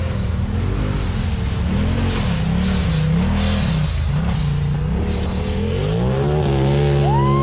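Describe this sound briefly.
Turbocharged side-by-side UTV engine revving up and down repeatedly.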